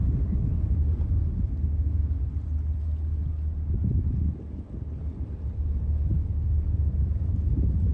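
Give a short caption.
Steady low drone of a lake passenger ship's engine as the ship comes alongside a landing pier.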